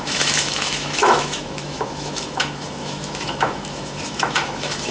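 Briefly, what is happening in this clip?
Kitchen knife cutting raw chicken on a wooden cutting board: irregular knocks of the blade striking the board, several of them sharp and loud, over a faint low steady hum.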